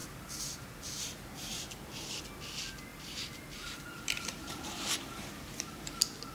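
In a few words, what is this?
straight razor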